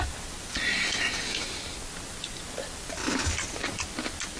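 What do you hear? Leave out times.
Close-miked chewing of a very large mouthful of food in black-bean sauce, with wet lip-smacking clicks.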